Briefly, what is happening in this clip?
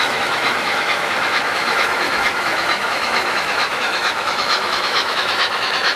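O-scale model trains running on three-rail track: a steady rolling clatter of metal wheels on the rails as long trains pass close by.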